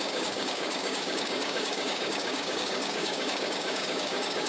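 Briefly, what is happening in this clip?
Automatic through-hole insertion machine running: a rapid, even mechanical clatter as its insertion head presses components into a circuit board, steady throughout.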